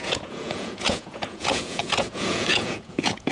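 Hoof pick scraping out a horse's very dry, hard hoof: a run of short, sharp scrapes at irregular intervals as packed dirt and stones are dug from the sole and white line.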